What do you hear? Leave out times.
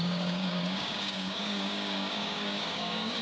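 The 300-horsepower engine of a Volvo 940 rally car, heard from inside the cabin, revving hard and changing gear at racing speed on gravel roads. Its pitch climbs through each gear and drops at every shift.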